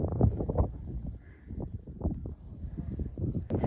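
Wind buffeting the microphone: an uneven low rumble that comes in gusts and eases off around the middle.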